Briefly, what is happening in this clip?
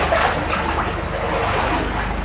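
Feet wading through shin-deep floodwater, splashing and sloshing with each step.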